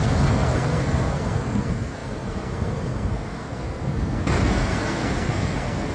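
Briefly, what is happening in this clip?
Ocean surf breaking on a sandy beach.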